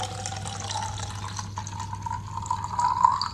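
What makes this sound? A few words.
liquid pouring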